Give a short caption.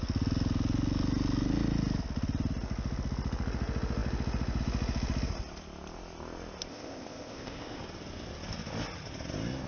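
Husaberg FE450 four-stroke single-cylinder enduro bike engine revving up and down in repeated throttle bursts.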